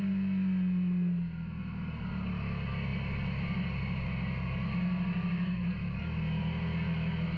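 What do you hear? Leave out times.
KTM 890 Duke R's parallel-twin engine running under load, heard onboard.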